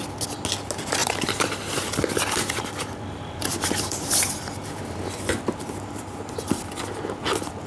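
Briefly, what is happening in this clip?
Small cardboard product boxes being handled and opened: scattered light taps, clicks and short rustles of packaging and paper inserts.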